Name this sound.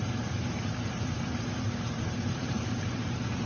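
hum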